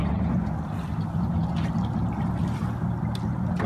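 Steady low engine hum of a motorboat, with no change in pitch.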